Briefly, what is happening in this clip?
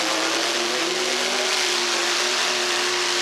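Engines of several demolition derby mini pickup trucks revving up and down as they push and ram each other, loud and continuous, with more than one engine pitch rising and falling at once.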